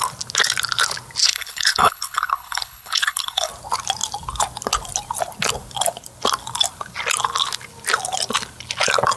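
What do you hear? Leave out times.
Bubble gum being chewed close to the microphone: quick, irregular wet smacks and clicks of the mouth.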